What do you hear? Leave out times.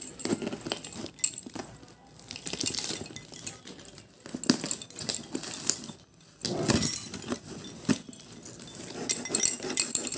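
Layers of brown packing tape and a cardboard carton being torn and peeled open by hand: irregular crinkling and ripping that comes in bursts with short pauses.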